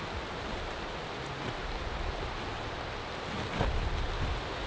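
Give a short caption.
Heavy rain falling, a steady hiss.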